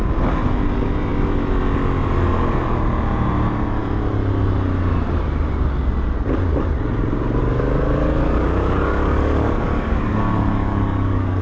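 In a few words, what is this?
motorcycle engine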